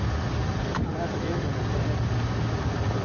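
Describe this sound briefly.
A large sedan's engine running at idle as it pulls up and stops.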